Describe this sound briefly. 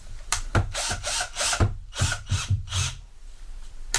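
SnapFresh 20V cordless drill's brushed motor run in short trigger bursts, spinning up and winding down again and again, with sharp clicks between the bursts.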